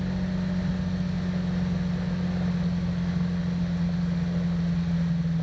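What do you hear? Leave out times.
Evinrude Ocean Pro 115 two-stroke outboard running at speed over rushing spray.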